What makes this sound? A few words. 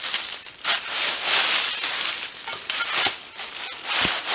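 leaves rustling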